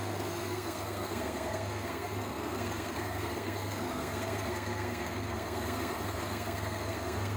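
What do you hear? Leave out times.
Electric concrete mixer running with a steady motor hum.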